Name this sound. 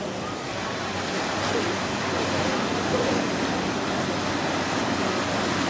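ocean waves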